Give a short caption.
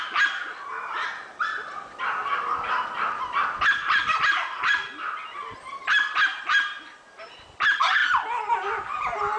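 Maltese puppy yipping in quick runs of short, high barks, with longer whining notes in between.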